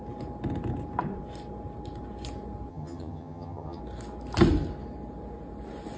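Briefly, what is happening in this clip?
Handling noise from a rifle being worked on at a workbench: a few dull knocks and thunks.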